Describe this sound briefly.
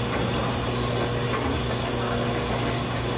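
Front-loading washing machine running mid-wash: water swishing in the drum over a steady motor hum, with a few soft knocks.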